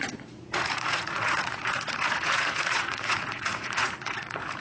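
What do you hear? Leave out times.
Close crinkling and rustling as something is handled, with scattered sharp clicks and knocks.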